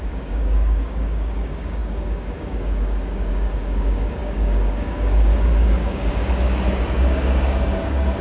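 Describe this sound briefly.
Freight train hauled by three diesel-electric locomotives approaching and running through the station, its low diesel rumble growing steadily louder.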